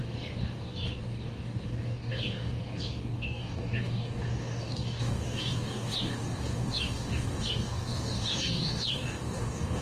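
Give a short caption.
Birds chirping.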